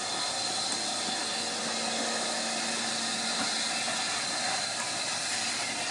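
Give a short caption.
Steam locomotive at a station platform, letting off a steady hiss of steam, with a few sharp clanks from the train.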